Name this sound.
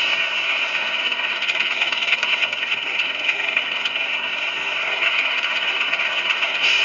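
model locomotive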